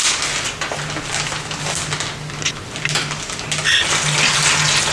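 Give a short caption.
Plastic zip-top bag rustling and crinkling as it is opened and handled.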